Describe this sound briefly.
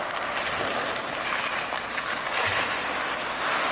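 Ice hockey practice rink sound: a steady scraping hiss of skates on the ice, with a few knocks of sticks or puck.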